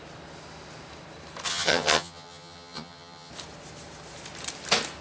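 A payphone handset being hung up on its metal hook: a quick clatter of knocks and clicks about two seconds in, then a single sharp knock near the end, over a steady low hum.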